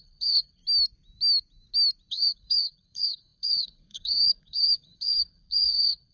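Male oak toads giving breeding calls from a wetland: a steady run of short, high-pitched peeps, about two a second, some of them overlapping.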